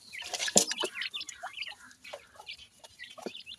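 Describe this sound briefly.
Francolin chicks and their mother calling with short, high chirps while pecking and scratching in dry soil, with many small clicks of beaks and feet on the clods.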